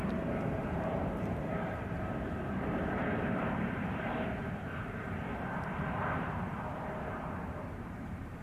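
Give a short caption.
Boeing 787 jet engines at takeoff thrust during the takeoff roll.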